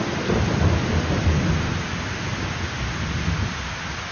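Heavy rain falling steadily, with a low rumble that swells about half a second in and fades after about two seconds.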